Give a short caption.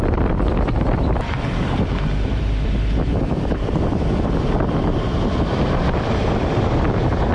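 Heavy wind buffeting the microphone.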